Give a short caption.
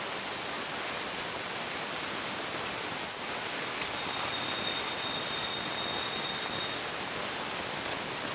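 Steady, even hiss of outdoor background noise with no animal calls standing out.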